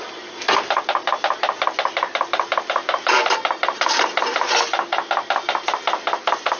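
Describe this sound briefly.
Salt sprinkled over a raw turkey with a light hiss, a sharp knock as the container is set down.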